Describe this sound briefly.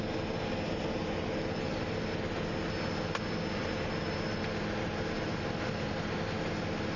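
Steady engine and road noise inside a vehicle's cabin, an even drone with a low hum that does not change.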